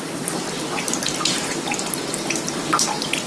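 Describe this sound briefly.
A thin stream of water trickling from a kitchen faucet into a stainless-steel sink, with scattered drips and light ticks.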